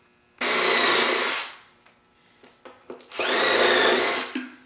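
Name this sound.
power drill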